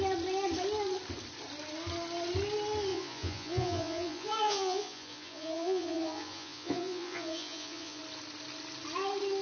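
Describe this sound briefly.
Diced potatoes and onions frying in oil in an aluminium kadhai, stirred with a spatula that now and then clicks against the pan. A high-pitched child's voice talks on and off over the frying.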